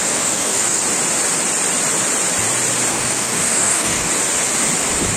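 Tall waterfall falling onto rocks and rushing down a rocky stream: a loud, steady, unbroken noise of water.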